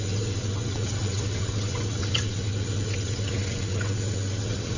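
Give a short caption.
Kitchen tap running steadily into a sink while greens are rinsed in a metal colander, with small splashes and clicks from the leaves being handled.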